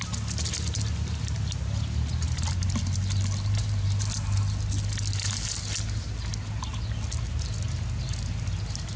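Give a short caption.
Dry palm fronds crackling and rustling as a puppy shifts and chews on them, over a steady low hum.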